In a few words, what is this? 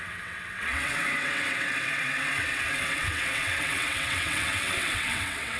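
snowmobile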